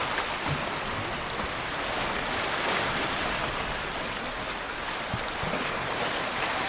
Old Town, Constanța, Roumanie - dancing on the black sea
Quand la vague devient danseuse et qu'elle transporte dans ses mouvements les rêves d'un voyageur
Constanța, Romania, 28 August, 12:00